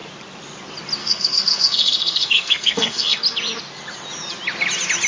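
Small songbirds singing: quick runs of high chirps and short falling trills, thickest from about one and a half seconds in and again near the end.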